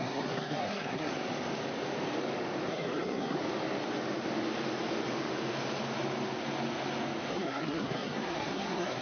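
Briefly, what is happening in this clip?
A pack of dirt-track stock cars racing, their engines running hard together in a loud, steady drone.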